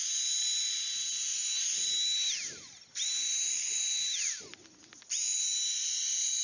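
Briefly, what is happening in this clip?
Cordless 20V HVLP paint sprayer running.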